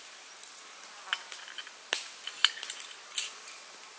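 Light metal clicks and clinks from a small folding wire camp grill grate being handled, its rods and frame knocking together. Scattered single clicks, the sharpest about two seconds in.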